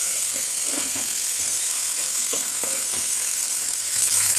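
Sliced tomatoes sizzling in hot oil with fried onions in a metal pot, stirred with a slotted metal spoon that scrapes lightly now and then. The sizzle gets louder about four seconds in as the stirring picks up.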